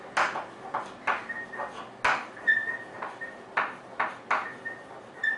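Chalk writing on a blackboard: a quick run of scratching, tapping strokes, about two or three a second, with a few short squeaks of the chalk.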